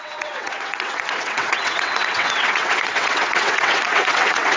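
Audience applauding, fading in and growing louder over the first couple of seconds, then holding steady.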